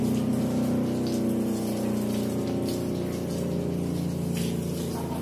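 Running water from a hose splashing over a motorcycle being rinsed with plain water to wash off caked mud, a steady flow with a constant hum underneath.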